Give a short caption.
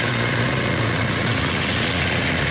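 Tractor engine running steadily with a constant low hum as the tractor drives along.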